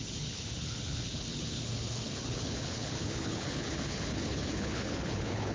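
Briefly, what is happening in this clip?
Chorus of annual cicadas giving a steady, high-pitched buzzing drone.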